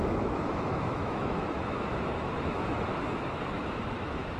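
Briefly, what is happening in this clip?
Surf washing and breaking over sea rocks, a steady rushing wash, with wind buffeting the microphone.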